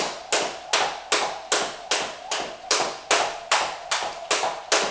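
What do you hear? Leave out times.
Jump rope skipping on a hardwood floor.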